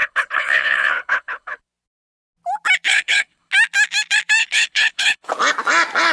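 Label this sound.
animal call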